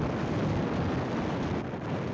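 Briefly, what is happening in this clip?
Steady wind noise on the microphone mixed with the road noise of a moving vehicle.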